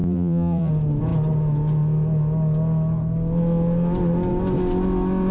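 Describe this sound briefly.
Rally car engine heard from inside the cockpit, its pitch rising and falling again and again as the driver accelerates, changes gear and lifts off.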